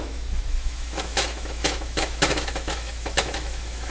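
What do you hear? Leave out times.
Cooked rice being scooped from a pot into a frying pan of sautéed vegetables, over a steady sizzle. A plastic spatula scrapes and knocks against the pot and pan.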